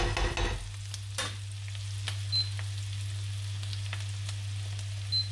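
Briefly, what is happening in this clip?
Chopped red onion sizzling in butter and oil in a non-stick frying pan, stirred with a silicone spatula.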